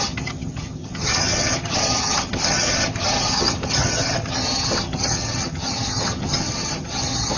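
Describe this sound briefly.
Wide-format inkjet printer printing a screen-print film positive.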